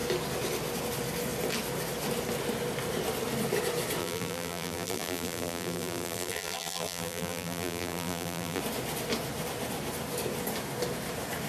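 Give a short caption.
Teeth being brushed with a toothbrush: steady scrubbing.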